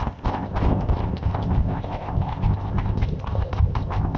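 Hooves of several horses clip-clopping on a tarmac road: a quick, uneven run of hoof strikes.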